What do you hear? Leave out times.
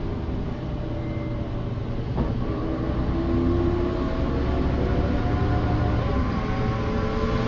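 Inside a 1992 Mercedes-Benz O405 bus under way: the OM447h six-cylinder diesel rumbles, and the drivetrain whine from the ZF 5HP500 automatic gearbox and rear axle rises in pitch as the bus accelerates.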